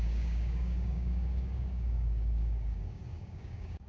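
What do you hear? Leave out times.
Low, steady rumble of an RV driving slowly on a dirt campground road, heard from inside the cab.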